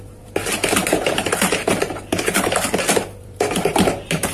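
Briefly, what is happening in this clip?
Metal hand whisk clicking and rattling rapidly against a plastic bowl as a runny mix of eggs, sugar and oil is whisked. It comes in three bursts.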